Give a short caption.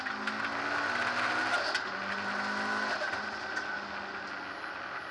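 Race car engine heard from inside the cockpit at racing speed. Its pitch climbs in repeated runs and drops back as it accelerates through the gears, over road and wind noise.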